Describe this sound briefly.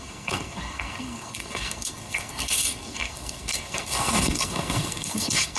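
Objects being handled: irregular clicks, light knocks and short rustles.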